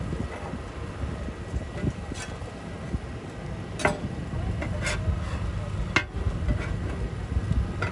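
Okonomiyaki sizzling on a large iron griddle, with metal spatulas now and then clacking and scraping against the plate: about five sharp clacks, the loudest about six seconds in. A low rumble runs underneath.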